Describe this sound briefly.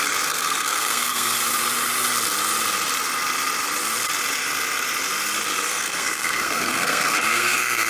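String trimmers running continuously while cutting tall grass, their whine wavering up and down in pitch.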